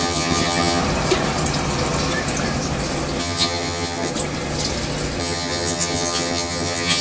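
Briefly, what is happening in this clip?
Dishes and utensils being handled at a kitchen counter: a faint click early.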